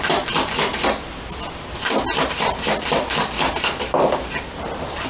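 Deck of oracle cards being shuffled by hand: a run of quick card slaps, about four a second, that pauses for about a second and then resumes, with a single louder knock about four seconds in.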